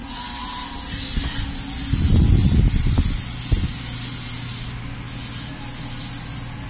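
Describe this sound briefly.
A steady loud hiss, broken by brief dips, over a low steady hum.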